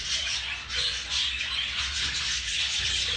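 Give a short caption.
Budgerigars chattering and chirping continuously, a dense twitter of many quick calls.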